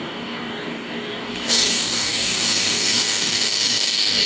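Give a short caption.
Coil tattoo machine buzzing steadily while working ink into the skin.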